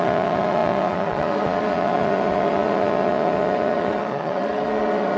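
Arena goal horn sounding one long, steady note for a home-team goal, over a cheering crowd.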